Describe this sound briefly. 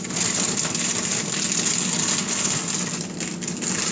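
Potato chip bag crinkling and rustling as chips are shaken out of it into a plastic container.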